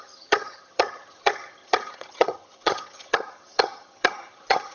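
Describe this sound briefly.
Hand-forged T-shaped axe with a steel bit hewing a split ash plank.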